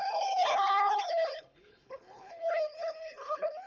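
Beagle whining in long, wavering high cries: one drawn-out cry for about a second and a half, a short break, then another that wavers up and down. She is whining from distress at being left at home.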